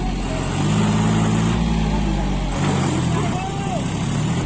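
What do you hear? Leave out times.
John Deere 5105 tractor's three-cylinder diesel engine working hard under load as it drives a wheel up out of a dug pit in loose soil. The engine pitch rises and falls repeatedly.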